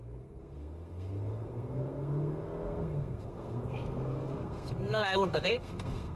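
Mahindra Scorpio-N's 2.0-litre turbo-petrol four-cylinder engine accelerating hard, heard from inside the cabin. The engine note rises for about two and a half seconds, falls back around three seconds in, then pulls on steadily. A man's voice is heard briefly near the end.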